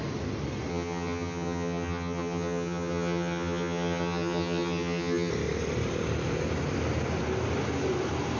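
Steady vehicle noise of busy traffic, with voices in the background.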